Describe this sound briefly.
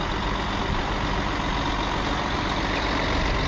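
Volvo FH tractor unit's diesel engine running as the truck pulls away and drives past, with a steady dense noise.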